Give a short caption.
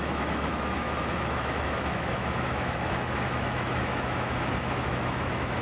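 Noise/dark-ambient drone: a loud, steady wall of dense rumbling noise with faint low held tones underneath.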